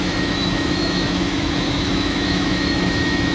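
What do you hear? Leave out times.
Boeing 757-200's Rolls-Royce RB211 turbofan engines at idle as the airliner taxies slowly in to the gate: a steady whine of several fixed tones over a low hum.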